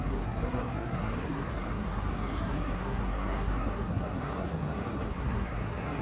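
Freight train passing: a diesel locomotive runs past, then boxcars and covered hoppers roll by on the rails with a steady rumble.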